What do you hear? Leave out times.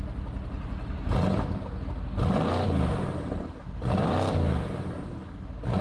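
Mercedes-AMG GT R's twin-turbo V8, with catless downpipes and a valved aftermarket exhaust, idling and revved in about nine short blips, the revs rising and dropping back each time.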